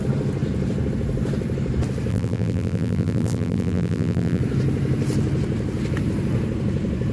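An engine running steadily at an even speed, a low, unchanging hum, with a few faint clicks over it.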